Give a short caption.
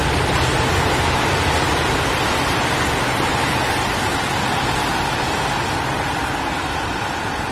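Road traffic noise.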